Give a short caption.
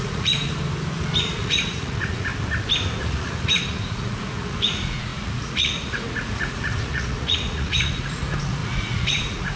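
Songbirds chirping.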